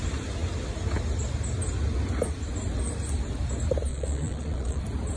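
Outdoor ambience: a steady low rumble with faint, short high chirps scattered throughout and a few soft clicks.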